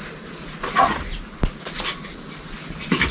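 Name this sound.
firewood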